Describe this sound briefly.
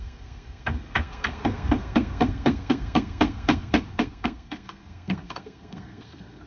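Hammer driving nails into wood framing: a few separate blows, a short pause.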